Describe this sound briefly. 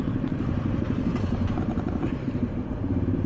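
Motorcycle engines running at idle.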